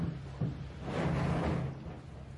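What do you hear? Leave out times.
Knocks, scrapes and rustling as gear is moved and handled, over a steady low hum.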